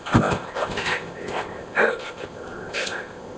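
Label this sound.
dog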